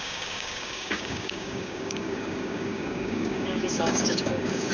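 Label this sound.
car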